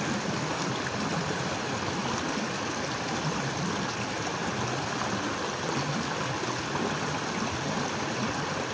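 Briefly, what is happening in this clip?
Waterfall pouring steadily.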